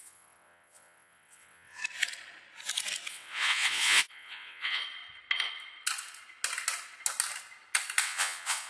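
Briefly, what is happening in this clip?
Marbles rolling and clacking along wooden marble-run tracks: dense clattering in bursts.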